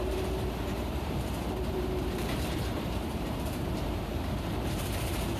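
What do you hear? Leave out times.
Cabin sound of an Isuzu KL-LV280N1 city bus under way: a steady low rumble of engine and road noise.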